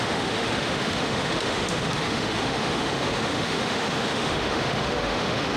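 Steady, even hiss of open-air ambience, with a few faint short clicks about one to two seconds in.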